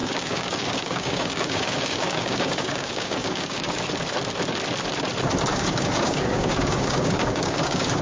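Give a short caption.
Hail hitting the roof and windshield of a moving vehicle, a dense, continuous clatter of countless small impacts.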